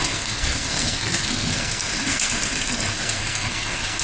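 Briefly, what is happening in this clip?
Hot cooking oil sizzling steadily as fish deep-fries, with occasional sharp crackles.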